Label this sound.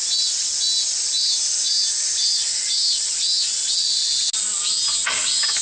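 insects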